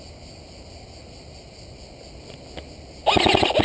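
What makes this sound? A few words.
airsoft gun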